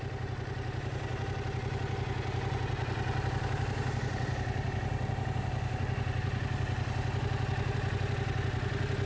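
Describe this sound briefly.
Yamaha Tracer 700's 689 cc CP2 parallel-twin engine idling steadily.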